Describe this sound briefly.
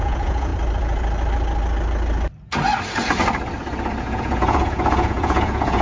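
Engine running steadily with a deep low rumble, matched to toy construction vehicles.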